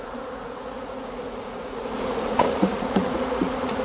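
A cloud of honeybees buzzing in a steady hum around an open hive box, just shaken out of their package, the hum swelling a little about one and a half seconds in. A couple of light wooden knocks come near the end as frames are set into the box.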